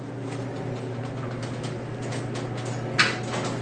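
Elevator doors sliding shut and the car starting upward, over a steady low hum, with a brief sharp click about three seconds in.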